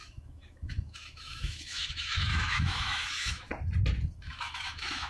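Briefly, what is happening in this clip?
A sheet of paper being sliced with a Victorinox knife in a sharpness test: paper rustling and the hiss of the blade cutting through.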